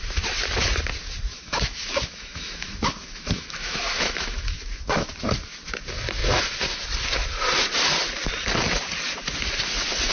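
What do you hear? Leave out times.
Handling noise as an orange military survival sleeping bag is worked out of its green nylon stuff sack: fabric rustling and scraping with irregular sharp clicks and knocks.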